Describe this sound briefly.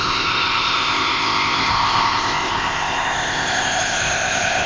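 Small gas turbine of a radio-controlled L-39 Albatros model jet running at low power while it taxis, a steady whine over a loud rush.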